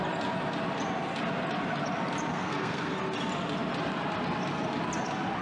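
Live basketball game sound: a ball bouncing on the hardwood court and short high sneaker squeaks over a steady hum of the arena.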